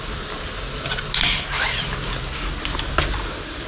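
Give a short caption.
Insects trilling steadily at a high pitch, with scattered sharp clicks and taps from hands and a small tool handling the cable.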